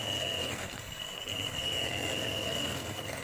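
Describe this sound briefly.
Electric hand mixer running steadily with a high whine, its beaters churning powdered sugar and oil in a plastic bowl until the mix turns crumbly.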